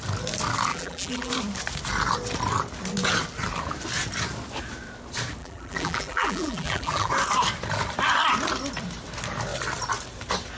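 A pug making short vocal sounds about once a second while it pushes and bites a plastic ball, with a couple of louder, sharper sounds in the second half.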